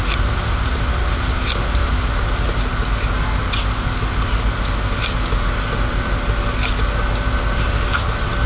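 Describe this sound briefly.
Mora 510 Black knife whittling a stick, the blade shaving wood in scattered light clicks, over a steady low rumble.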